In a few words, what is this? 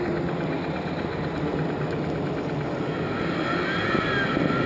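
engine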